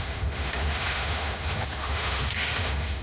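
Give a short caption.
Nylon sleeping bag rustling and swishing as it is rolled up and stuffed back into its stuff sack, over a steady low rumble.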